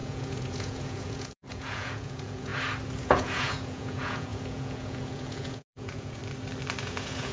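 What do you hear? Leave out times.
Bánh xèo sizzling steadily as it fries in oil in a nonstick pan, with a few taps and scrapes of a wooden spatula against the crêpe and pan.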